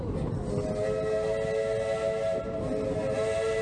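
Steam locomotive's chime whistle blowing one long, steady chord of several notes, starting about a second in, over the running noise of the moving train.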